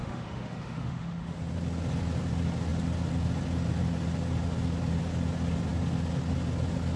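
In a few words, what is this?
motor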